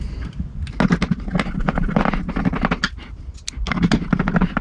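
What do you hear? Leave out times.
Plastic garage door opener wall control being handled and fitted to the wall: irregular clicks, scrapes and rubs as the console is pressed into place and screwed down by hand.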